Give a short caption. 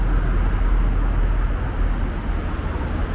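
City street traffic.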